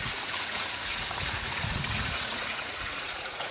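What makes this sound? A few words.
pouring water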